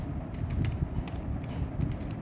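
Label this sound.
grass rustling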